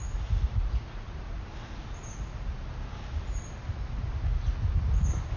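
A small bird giving short, high chirps that slide downward, four times, a second or two apart, over a low, uneven rumble.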